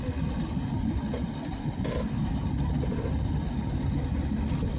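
Low, steady rumble of engines idling.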